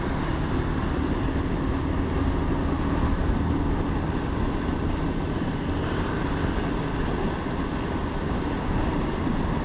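Motorcycle under way with its engine running steadily, together with road noise, picked up on the rider's own microphone.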